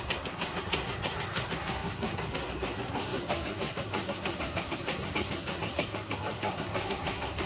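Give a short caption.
Frick steam traction engine running steadily under load, belted to a Baker fan, with a fast, even beat.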